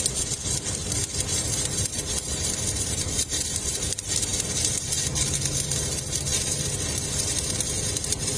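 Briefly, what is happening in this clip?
Electric arc welding on a cracked forklift tilt-cylinder mount.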